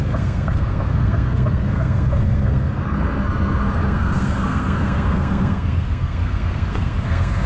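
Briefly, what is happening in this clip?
Scania S650 truck's 16-litre V8 engine running under way, heard from the cab.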